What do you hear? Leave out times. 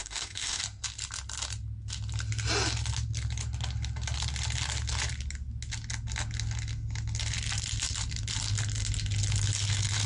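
Crinkling and rustling of jewelry packaging wrapping being handled and opened, in many irregular small crackles, over a low steady hum.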